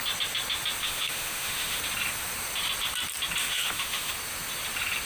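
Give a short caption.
Forest insects chirping in rhythmic pulsed trills over a steady hiss.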